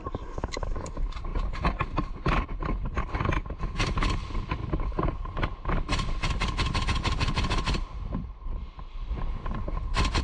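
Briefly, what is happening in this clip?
Airsoft guns firing.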